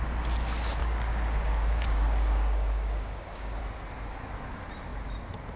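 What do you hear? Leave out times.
Wind buffeting the microphone.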